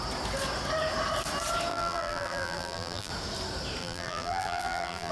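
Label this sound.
rooster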